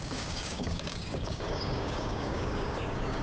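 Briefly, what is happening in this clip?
Plastic wrap crinkling and rustling as it is cut and pulled off a whole frozen salmon.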